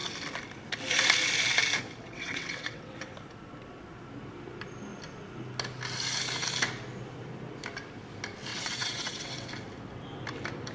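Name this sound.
toy truck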